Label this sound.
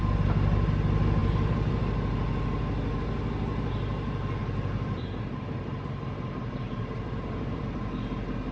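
car engine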